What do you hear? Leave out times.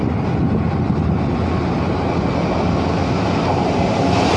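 Odakyu 30000 series EXEα electric limited express train passing through the station without stopping. A low rumble builds as it approaches.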